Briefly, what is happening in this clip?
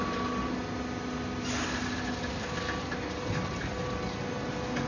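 Automatic horizontal waste-paper baler running: a steady hum from its hydraulic press machinery.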